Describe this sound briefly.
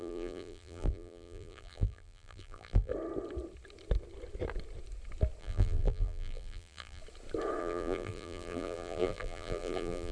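Muffled underwater sound from a camera held by a diver gathering sea urchins.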